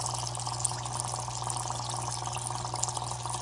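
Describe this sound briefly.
Aquarium water trickling and dripping steadily over a constant low hum.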